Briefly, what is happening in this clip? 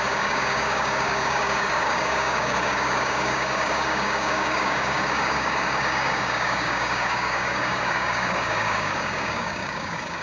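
Shibaura V52F tractor's 52-horsepower four-cylinder diesel engine running steadily under load as it pulls a rotary tiller through wet paddy soil.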